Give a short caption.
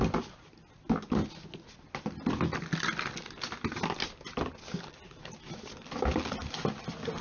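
Cosmetic products and their packaging being handled and set down: an irregular string of light knocks and clacks with some rustling.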